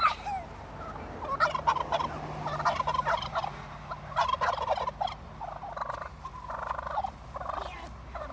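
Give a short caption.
Wild turkey toms gobbling over and over in short bursts.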